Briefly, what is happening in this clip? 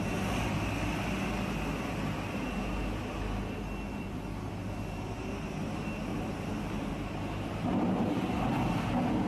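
Large diesel forklift running steadily in an enclosed steel vehicle deck, under a constant low machinery hum, with a few sharp metal knocks and clanks.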